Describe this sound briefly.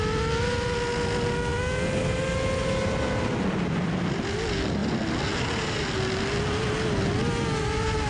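A drone's electric motors and propellers whining steadily, the pitch wavering up and down as the throttle changes.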